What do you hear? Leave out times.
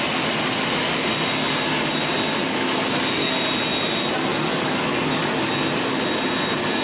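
Jet airliner engines at taxi power. First an Airbus A320-type twinjet's high, steady whine over the rush of its engines.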